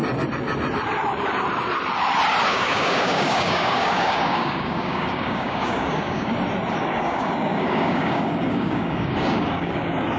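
Boeing F/A-18 Hornet's twin General Electric F404 turbofans in afterburner through a tight high-g turn. The jet noise is loud throughout and swells to its loudest about three and a half seconds in.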